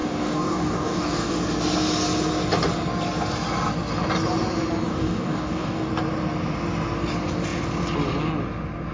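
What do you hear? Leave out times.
JCB 3DX backhoe loader's diesel engine running steadily under digging load, its note stepping up a little now and then, with a few short knocks.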